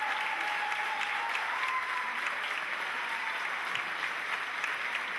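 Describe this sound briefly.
Audience applauding steadily.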